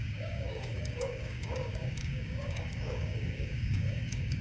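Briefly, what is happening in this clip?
Near-quiet hand work on a motorcycle starter's mounting bolts: faint, scattered light clicks and ticks of a bolt and small tools being handled.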